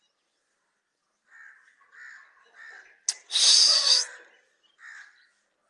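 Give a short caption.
Birds calling.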